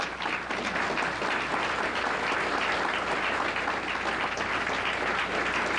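Audience applauding: many hands clapping, building quickly at the start and then holding steady.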